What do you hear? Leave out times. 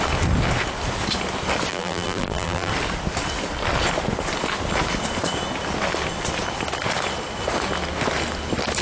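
Footsteps of people walking on a dirt trail: a run of irregular, sharp steps on soil and small stones.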